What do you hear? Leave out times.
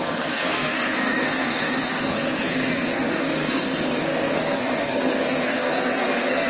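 Pilatus PC-12's single Pratt & Whitney Canada PT6A turboprop taxiing at low power: a steady turbine whine over propeller noise.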